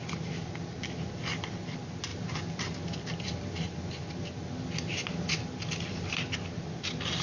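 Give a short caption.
Small scissors snipping and scraping through a leathery ball python eggshell: a run of soft, irregular clicks and scratches, a few sharper snips among them, over a steady low hum.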